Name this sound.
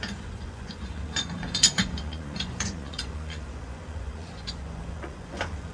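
metal parts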